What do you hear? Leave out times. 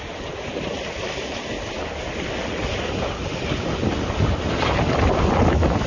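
Wind buffeting the microphone over the rush and splash of water along the hull of a Tartan 10 sailboat heeled under sail through choppy sea, rising and falling in surges as it meets the waves.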